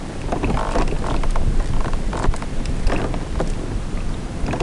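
Fishing kayak under way on calm water: irregular small creaks and knocks from the hull and its fittings over a steady low rumble.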